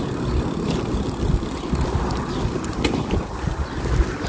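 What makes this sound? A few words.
wind noise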